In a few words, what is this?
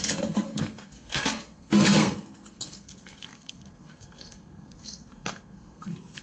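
power drill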